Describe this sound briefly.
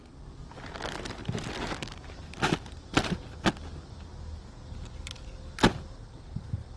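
Fishing gear being handled: a plastic tackle box and gear bags knocked and shifted about, giving several sharp knocks and clicks.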